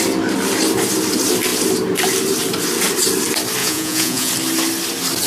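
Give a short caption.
Hand float rubbing and scraping across wet cement mortar, smoothing the screed in repeated back-and-forth strokes.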